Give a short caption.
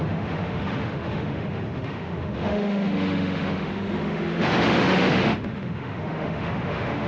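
Bombs exploding in an aerial bombardment: a continuing low rumble of blasts.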